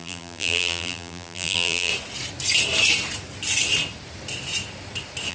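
Metal tongs scraping and clinking against a wok, in short strokes roughly once a second, as pieces of vegetarian salted fish are turned while frying in oil.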